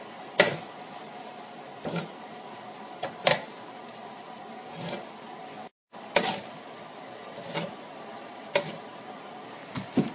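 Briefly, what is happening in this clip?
Boiled ears of sweet corn pushed along a corn cutter's blade, shaving the kernels into a pan.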